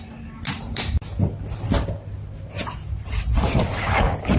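Tangram pieces being slid and set down on a puzzle card: several light taps and clicks, then a stretch of handling and rustling and a thump near the end.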